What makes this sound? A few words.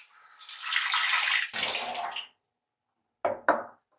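frying food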